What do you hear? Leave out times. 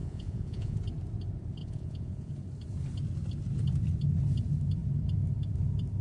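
Car driving, heard from inside the cabin: a steady low rumble of engine and road noise.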